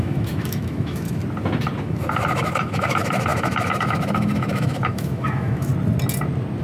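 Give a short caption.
Small hand pruning saw cutting into a ficus bonsai branch.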